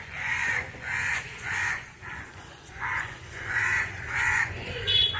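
Crows cawing: a run of about eight short caws, with a brief pause about two seconds in.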